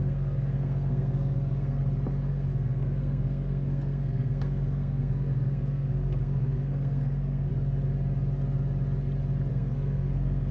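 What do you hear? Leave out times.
A steady low hum from a small electric motor, even in level.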